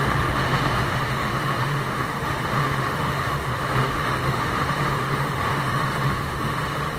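Motorbike engine running at a steady cruising speed, a constant low hum under a steady rush of wind and road noise.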